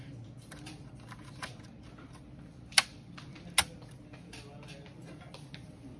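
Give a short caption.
Small clicks and taps as an SK hynix 8 GB DDR4 laptop memory stick (SO-DIMM) is slotted into the motherboard's memory slot and pressed down.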